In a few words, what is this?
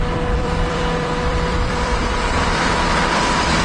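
farm machinery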